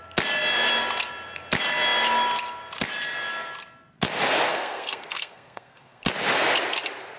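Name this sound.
rifle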